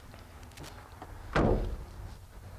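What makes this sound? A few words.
car door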